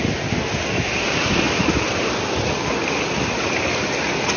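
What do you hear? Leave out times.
Steady wash of ocean surf breaking on a sandy beach.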